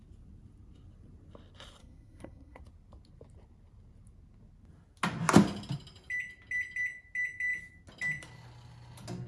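Microwave oven: its door is shut with a thunk about halfway through, its control panel gives a run of short high beeps as buttons are pressed, and then it starts heating with a steady low hum. Before that there are faint light clinks and rustles as rice porridge is poured from a pouch into a ceramic bowl.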